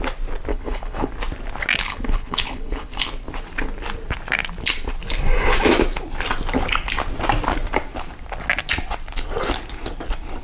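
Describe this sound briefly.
Close-miked eating sounds: chewing and crunching of kimchi and boiled pork belly, with wet mouth clicks. A few louder bites or slurps stand out.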